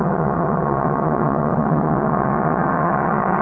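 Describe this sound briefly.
Three large hanging gongs played together in a continuous, sustained wash.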